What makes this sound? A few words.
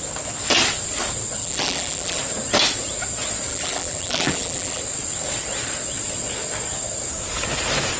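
insects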